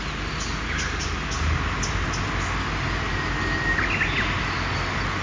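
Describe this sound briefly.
Wild birds chirping and calling.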